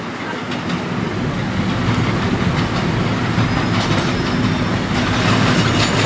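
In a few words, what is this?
train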